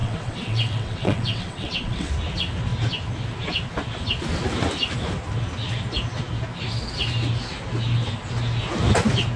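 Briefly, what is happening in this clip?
Small birds chirping in short, repeated calls over a steady low hum.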